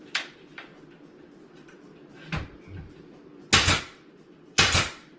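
Sharp knocks on the wooden box spring frame as an extra brace is fastened to it: two lighter ones, then two loud ones about a second apart in the second half.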